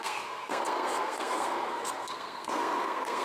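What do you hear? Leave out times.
Tennis balls struck with rackets on an indoor court.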